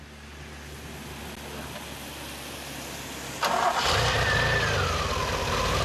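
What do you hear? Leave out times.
DeLorean DMC-12's V6 engine starting.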